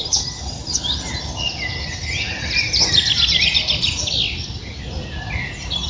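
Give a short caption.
Several small songbirds singing and chirping, many short overlapping calls and trills, over a faint steady low rumble of outdoor background noise.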